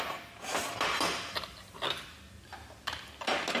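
Light metal clinks and knocks of tools and parts being handled on a steel welding bench, a scatter of sharp taps a few per second.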